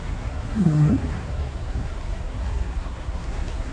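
An old man's voice close to a microphone: one short drawn-out syllable about a second in, its pitch dipping and then rising again, over a steady low hum.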